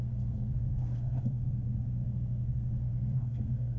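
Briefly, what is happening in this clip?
Steady low hum and rumble of the aquarium's water circulation, heard underwater.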